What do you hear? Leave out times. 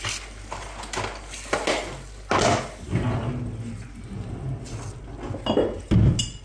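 A spatula stirring and scraping beaten eggs in a small frying pan as they begin to scramble, with irregular scrapes and light clinks against the pan.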